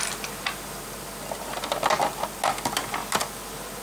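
Loose plastic LEGO pieces clicking and clattering against each other as a hand rummages through a pile of bricks. There are a few scattered clicks at first and a quicker cluster of them from about two seconds in.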